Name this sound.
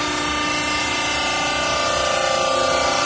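hydraulic baler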